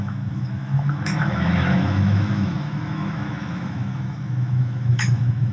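Low, uneven rumble of outdoor background noise on a handheld phone microphone, with two short clicks, one about a second in and one near the end.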